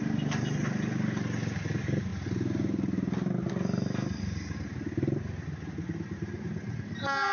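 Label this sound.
train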